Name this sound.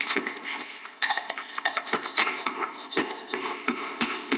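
hammer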